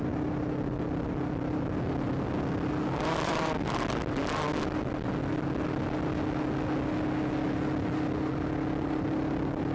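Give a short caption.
Kawasaki GPZ500S parallel-twin engine running at a steady cruise on a wet road, under a rushing hiss of wind and tyre spray on a helmet microphone.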